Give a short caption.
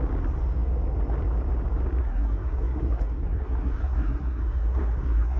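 Wind buffeting the microphone of a handlebar-mounted camera on a moving bicycle: a loud, steady low rumble.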